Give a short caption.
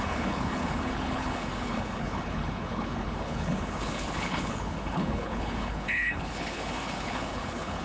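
Diesel engines of a Hitachi Zaxis 500LC excavator and a Mercedes-Benz Actros dump truck running steadily while the excavator loads earth into the truck.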